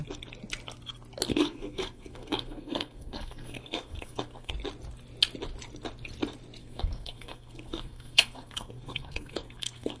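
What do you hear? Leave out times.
Close-up chewing of a smoked brisket rice bowl and tortilla chips: wet mouth sounds and lip smacking, with sharp crunches now and then.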